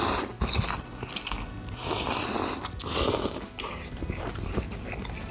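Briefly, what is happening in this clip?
Close-miked eating: biting and chewing.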